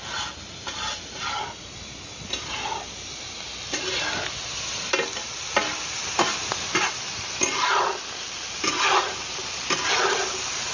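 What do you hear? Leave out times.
Chicken pieces sizzling on a large tawa with a steady hiss, while a metal spatula scrapes and clanks against the pan again and again as they are stirred.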